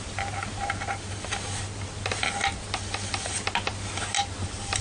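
Scattered sharp clicks and light scrapes from a cat rubbing its cheek and chin against a wooden frame corner, a few of them louder, over a faint steady low hum.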